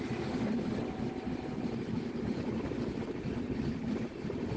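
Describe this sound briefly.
Indian Railways passenger train running at speed, heard from the open doorway of a coach: a steady rumble of wheels on rail with clickety-clack over the rail joints.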